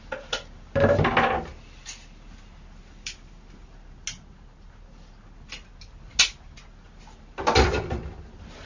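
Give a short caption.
Workbench handling sounds as glue is worked onto pine hive-box boards with a caulking gun and a putty knife. Scattered clicks and knocks.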